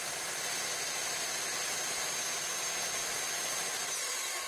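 Corded electric drill running steadily at about 1,070 rpm on reduced voltage from a variable voltage regulator, a motor hum with a faint high whine. Near the end its pitch drops and it winds down to a stop as the regulator knob is turned down.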